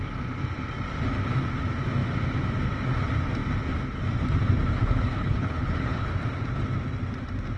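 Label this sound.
motorcycle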